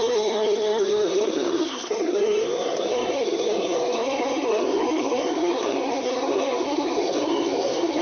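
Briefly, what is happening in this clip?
Radio-controlled model truck's small motor and gearbox whining as it drives, the pitch climbing and dropping with the throttle.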